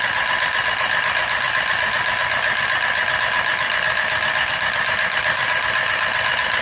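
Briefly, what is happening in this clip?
Small homemade steam engine running: a drink-can boiler over a candle drives a syringe piston that turns a CD flywheel. It makes a fast, even mechanical ticking with a steady high tone under it.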